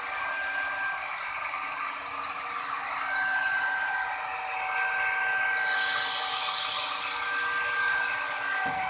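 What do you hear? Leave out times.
Handheld electric plunge router running at high speed, its bit cutting decorative grooves into a wooden bed panel. The motor gives a steady high whine over the hiss of wood being cut.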